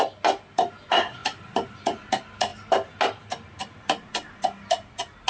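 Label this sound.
mortar and pestle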